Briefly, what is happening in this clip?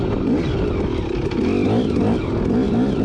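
Off-road motorcycle engine under hard riding.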